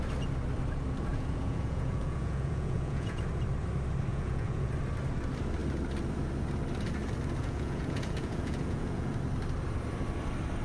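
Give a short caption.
Tata 3118 truck's diesel engine running steadily under way, mixed with road noise, heard from inside the moving cab, with a few light clicks.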